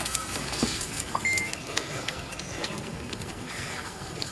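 Dry sticks rustling and clicking as they are handled and pushed under a mud stove, with a brief bird chirp about one and a half seconds in.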